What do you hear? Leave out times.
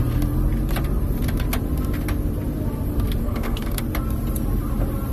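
Interior of a car driving on a wet road in heavy rain: steady low rumble of engine and tyres, with scattered sharp ticks of raindrops striking the roof and windshield.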